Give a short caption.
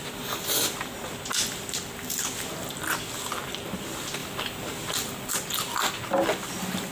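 Close-up chewing and crunching of a mouthful of rice and smoked pork eaten by hand.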